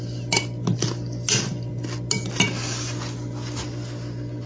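A metal eating utensil clinking against a bowl of cucumber salad: about five sharp separate clinks over the first two and a half seconds, the loudest about one and a half seconds in, then only faint soft sounds.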